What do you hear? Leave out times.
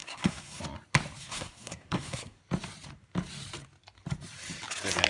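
A sheet of paper rubbed hard against a bass drum head to wipe off wet spray paint, in irregular crinkling, scrubbing strokes. The paper ends up crumpled in the hand.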